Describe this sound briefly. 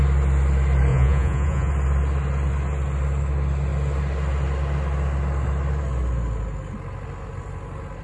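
Kubota M6040 tractor's four-cylinder diesel engine running a PTO-driven Bush Hog snowblower, heard from a distance as a steady low rumble.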